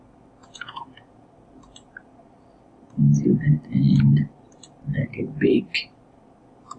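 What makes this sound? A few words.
mouse click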